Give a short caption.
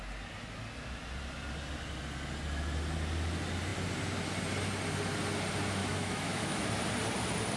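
KiYa E193 'East i-D' diesel inspection train running past and away, its diesel engines humming under the rumble and clatter of its wheels on the rails.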